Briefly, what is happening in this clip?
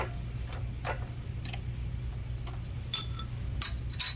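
Steel hand tools clinking and tapping against each other and the cast-iron cylinder head: a scattered run of light metallic clicks, several with a short ring, over a steady low machine hum.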